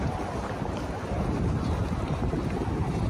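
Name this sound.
wind noise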